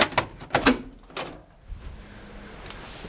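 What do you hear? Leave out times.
The cab door of a 1966 Diamond T semi truck being opened.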